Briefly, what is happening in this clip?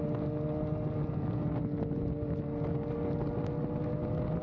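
Superbike engine running at steady cruising revs on a highway.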